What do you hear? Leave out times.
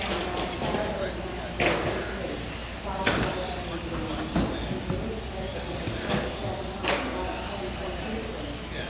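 Electric 1/10-scale RC touring cars driving, their motors giving thin whines that rise and fall, over a steady low hum.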